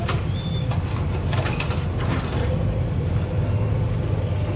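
JCB backhoe loader's diesel engine running steadily, with scattered sharp knocks and clatter during the first few seconds as the machine works the demolished shopfront.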